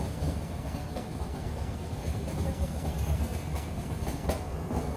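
Passenger train coach running along the track, heard from its open window: a steady low rumble of wheels on rails, with a few sharp clicks of the wheels over rail joints about four seconds in.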